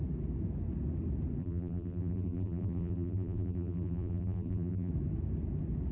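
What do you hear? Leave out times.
Steady low rumble of the engines and rushing air inside the economy cabin of an Airbus A350-1000 in its climb after takeoff. The twin Rolls-Royce Trent XWB-97 engines run at climb power, heard through the cabin wall by the window seat.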